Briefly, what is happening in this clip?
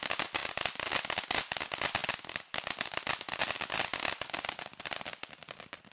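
Weco Yang firework fountain hissing steadily as it sprays sparks.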